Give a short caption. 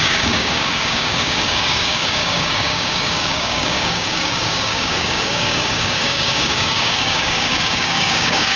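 HGS class 2-8-0 steam locomotive hissing steam steadily as it drifts slowly in, with three louder bursts of hiss.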